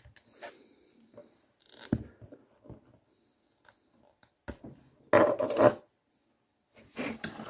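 Small glass perfume spray bottle being twisted open by hand: light scraping and clicking of its knurled metal collar on the thread, with a louder burst of grating clicks about five and a half seconds in and another shorter bout near the end.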